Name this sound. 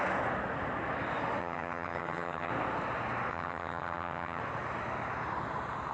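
ambient noise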